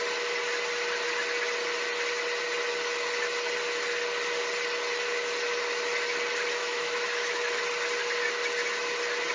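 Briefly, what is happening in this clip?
Steady machine hum with a constant mid-pitched tone and a hiss behind it, unchanging throughout.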